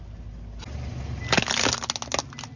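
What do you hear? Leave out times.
A car tyre rolling slowly over small plastic toys and a foil snack packet on concrete, crushing them in a series of separate crackling, crunching breaks, over the car's low steady engine hum.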